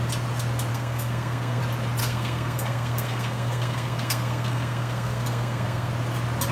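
Irregular light metal clicks and clinks as oily engine parts are hung on the wire hooks of a parts-cleaning cabinet's rack, over a steady low hum.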